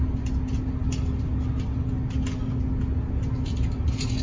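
Screwdriver loosening the terminal screws on a hand-held GFCI outlet: a few faint clicks and scrapes, with a brief louder scrape of handling about four seconds in, over a steady low hum.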